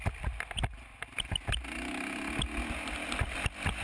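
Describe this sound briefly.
Dirt bike engine revving up and falling back again and again while riding a motocross track, under heavy wind buffeting on a helmet-mounted microphone.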